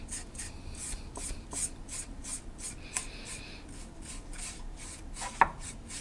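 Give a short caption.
Foam brush stroking white paint onto a wooden shelf: quick repeated swishing strokes.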